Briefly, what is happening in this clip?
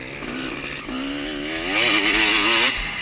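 Dirt bike engine revving up and dropping back over and over as the bike is ridden around a motocross track, with a few sharp knocks along the way.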